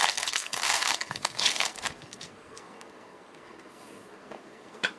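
Plastic wrapper of a Panini Prizm trading card pack being crinkled and torn open, a loud crackling rustle for about two seconds. Then it goes quiet, with a single short click near the end.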